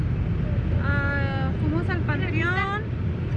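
Steady low rumble of a car on the road, heard from inside the cabin, under a woman talking.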